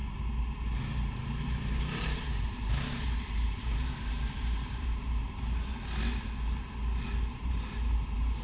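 Side-by-side UTV's engine idling with a steady low rumble.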